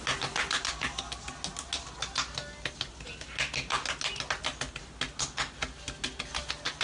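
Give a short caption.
Palms rapidly patting skincare product into the face.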